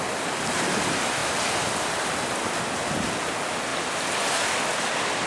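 Choppy tidal water washing over a slipway and breaking in small foaming waves, with wind rushing across the microphone. A steady, even wash of noise with no distinct splashes.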